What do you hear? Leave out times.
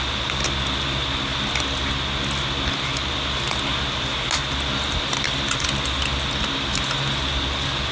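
Dog gnawing a bone: scattered sharp cracks and clicks of teeth on bone.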